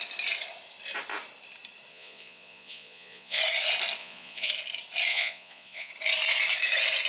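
Glass bottles and glasses clinking and rattling against each other as they are moved and set down, in several short bursts.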